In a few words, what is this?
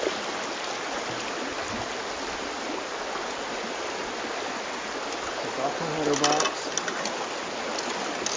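sluice water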